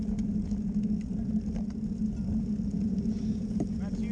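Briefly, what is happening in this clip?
Steady wind and road rumble on a camera riding on a road bike in a group of cyclists.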